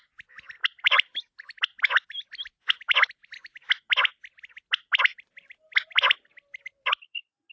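Common quail (batair) calling: a short, loud call repeated about once a second, with quieter quick notes between the calls.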